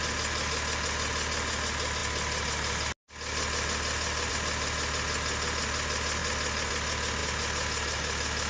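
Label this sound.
engine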